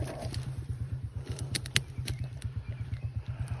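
Chinese moped engine idling: a steady, evenly pulsing low throb, with a few faint clicks about two seconds in.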